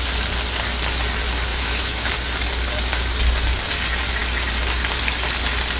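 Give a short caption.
Thick slices of pork belly sizzling steadily in a frying pan, with a few light metal clicks from the tongs and scissors handling the meat.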